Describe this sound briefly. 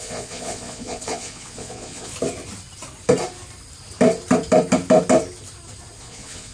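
Farmyard animal calls over piglets feeding at a trough.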